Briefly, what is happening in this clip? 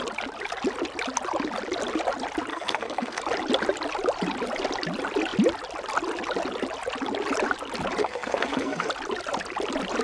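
Gentle lake waves lapping at the shore: a steady wash of water full of small splashes and trickles.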